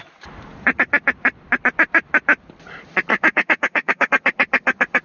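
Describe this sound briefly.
Duck quacking.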